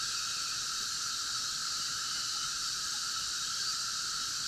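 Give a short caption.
Steady chorus of tropical insects, a continuous high-pitched buzzing drone with no breaks, with a few faint short chirps over it.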